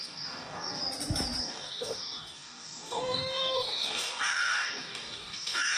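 Birdsong from a CatTV bird video played through an Amazon Echo Show's speaker: high chirps throughout, one held call about two and a half seconds in, and two loud harsh calls in the second half.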